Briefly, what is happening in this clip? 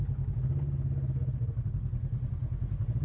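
Quad bike (ATV) engine running steadily at low revs while the quad sits in muddy water.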